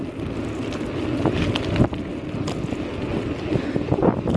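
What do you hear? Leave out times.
Wind buffeting the microphone of a phone carried on a moving bicycle: a steady rumbling rush, broken by a few sharp knocks and rattles.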